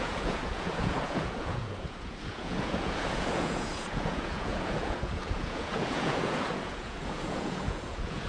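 Surf washing on a beach, swelling and easing, with wind buffeting the microphone.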